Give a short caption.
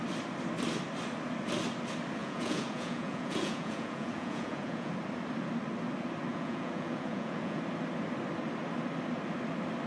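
Montreal metro Azur (MPM-10) rubber-tyred train running at speed through a tunnel, heard from inside the car: a steady rolling rumble and motor hum.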